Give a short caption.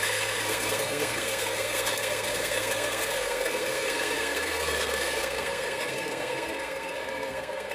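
Parkside bench grinder with belt sander running steadily with its motor humming.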